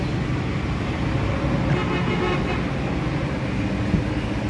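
Steady rumble of road traffic, with a vehicle horn sounding briefly about two seconds in.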